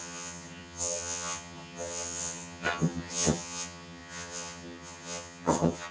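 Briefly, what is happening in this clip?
Hands rubbing and squeezing butter into flour in a stainless steel bowl: a crumbly, grainy dough rustling in short bouts, with a few sharper knocks against the bowl.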